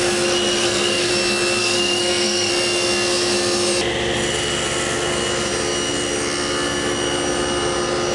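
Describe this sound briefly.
Table saw running with a 10-inch 40-tooth carbide general-purpose blade ripping two-inch-thick oak: a steady motor hum under the whine and hiss of the blade in the wood.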